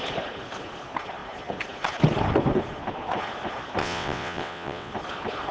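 Ice hockey play at rink level: skates scraping and sticks and puck clicking on the ice, with a loud thump about one and a half seconds in.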